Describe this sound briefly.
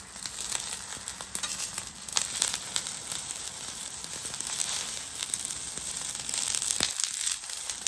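Roma tomatoes, onion and jalapeños sizzling in avocado oil on a hot stainless steel flat-top griddle. Scattered clicks and scrapes come from a metal knife and spatula against the steel as the vegetables are cut and turned.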